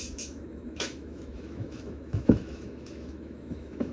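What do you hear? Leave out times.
A large cardboard box being opened by hand: scattered rubs, scrapes and taps on the cardboard as the top flap is worked open. A few sharper knocks stand out.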